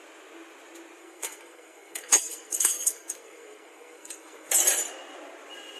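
Steel combination spanners and sockets clinking against each other and the concrete floor as they are picked up and laid on a floor jack. The sharp clinks come in a few bunches, the loudest about two seconds in and another run about four and a half seconds in.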